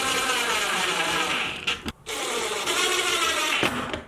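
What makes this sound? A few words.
nail gun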